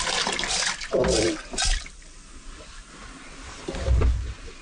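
Grain poured from an aluminium bowl into a pot of water, a hissing pour for about a second, followed by two sharp metal knocks of bowl against pot about a second and a half and one and a half seconds in.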